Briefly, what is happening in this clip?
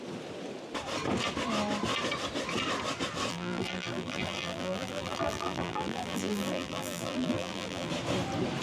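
Machete chopping a dry branch.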